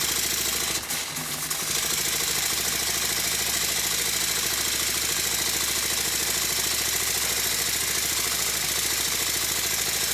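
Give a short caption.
Model Stuart triple expansion engine running steadily, with a constant exhaust hiss and the rattle of its working parts. It is being run to test the newly sealed exhaust manifold and cladding for leaks, and it holds without leaking.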